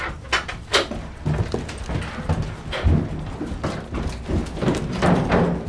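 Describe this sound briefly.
A struggle: a run of thuds and bangs, with several loud cries between them.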